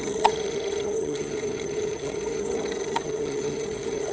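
Old British Railways 24-volt lamp inverter humming with a steady mid-pitched tone and a faint high whine above it while it powers a 26-watt low-pressure sodium (SOX) lamp through its warm-up. Three short sharp clicks break in: about half a second in, about three seconds in, and near the end.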